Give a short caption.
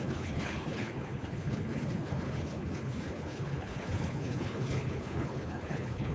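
Freight wagons rolling past at close range: a steady low rumble of wheels on rail.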